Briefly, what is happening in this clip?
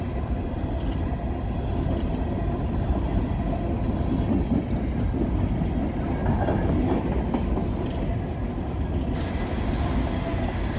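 Empty steel coal cars of a freight train rolling past close by: a steady rumble of wheels on the rails with a rhythmic clickety-clack from the trucks.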